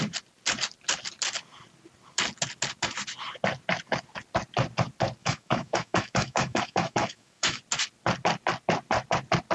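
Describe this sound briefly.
A sponge dabbed rapidly onto a paper journal page, pouncing on paint.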